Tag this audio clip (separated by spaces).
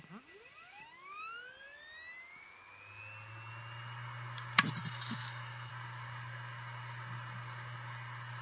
Retrocomputing SCSI2 SCSI PC Computers Datacenter Workstation